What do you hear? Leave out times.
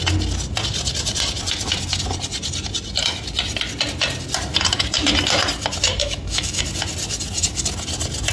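Cotton swab scrubbing foam-covered toy car parts: repeated scratchy rubbing strokes.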